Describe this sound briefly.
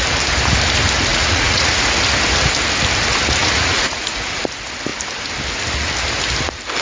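Heavy rain pouring down steadily, a dense hiss of drops, with a low rumble on the microphone now and then.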